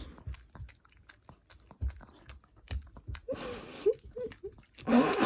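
Chihuahua chewing and smacking at a big marshmallow: a run of soft, wet clicks, with a few short squeaky sounds partway through. Near the end comes a loud breathy burst about a second long.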